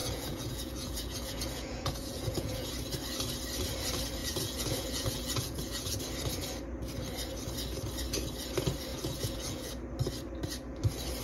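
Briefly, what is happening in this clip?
Small wire whisk stirring dry flour and baking soda in a plastic bowl: a soft, steady scratching and rubbing, with small ticks here and there from the wires against the bowl.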